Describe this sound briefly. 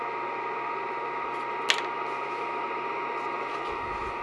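A fan or blower running steadily with a thin whine.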